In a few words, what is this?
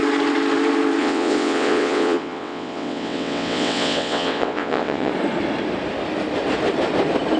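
steam locomotive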